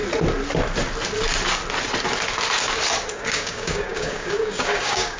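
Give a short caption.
A 2021 Panini Contenders Football hobby box being opened and its foil-wrapped card packs handled and pulled out: irregular crinkling of the pack wrappers with light taps and scrapes of cardboard.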